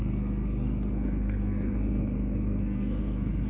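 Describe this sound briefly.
A steady low machine hum.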